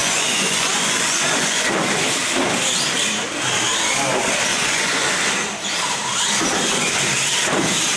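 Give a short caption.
R/C monster trucks racing side by side, their electric motors whining and rising and falling in pitch as the drivers work the throttle, with tyres running on concrete.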